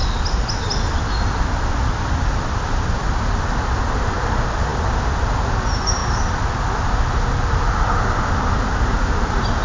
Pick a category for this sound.
Soundscapes > Nature